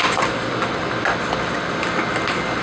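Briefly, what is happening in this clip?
Handling noise from a toy robot figure: plastic and die-cast parts giving a scattered series of sharp clicks and taps as they are moved and fitted.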